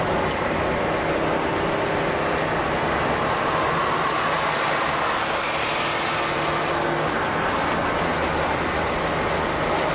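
A car driving along at speed, heard from inside the cabin: steady engine hum with tyre and road noise.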